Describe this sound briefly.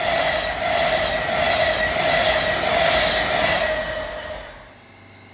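Avanti West Coast Class 390 Pendolino electric train passing at speed.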